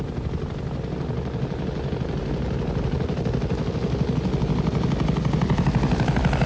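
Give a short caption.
Several Bell UH-1 'Huey' helicopters approaching, the rapid chop of their rotor blades growing steadily louder and brighter.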